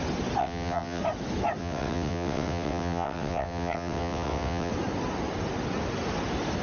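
A small dog barking in two short runs, four barks and then three a couple of seconds later, over the steady wash of breaking surf.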